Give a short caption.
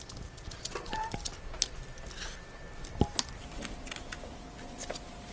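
Wooden skewers stirring coloured baking soda in small plastic cups: irregular scraping and light tapping.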